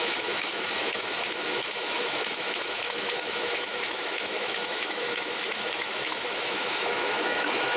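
TIG welding arc at low current, about 30 amps, fusing the end of a 3 mm stainless steel wire rope to its bushing: a loud burst as the arc strikes, then a steady hiss with quick irregular crackles, cutting off about seven seconds in.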